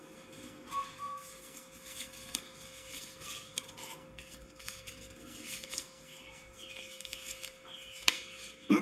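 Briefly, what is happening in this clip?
Disposable gloves being pulled onto the hands.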